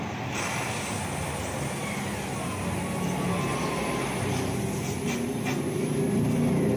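Welding on a car's exhaust pipe: a steady noisy buzz with a few short crackles, growing louder near the end.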